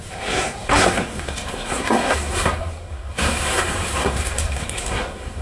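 Light knocks and rattles of a plastic storage basket and the bottles in it being handled and set down, over a low background rumble.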